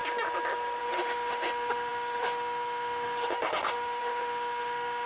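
Small metal lock-cylinder parts clicking and rattling as the plug and shell of a Corbin interchangeable-core cylinder are handled, with a quick cluster of sharp clicks about three and a half seconds in. A faint steady hum runs underneath.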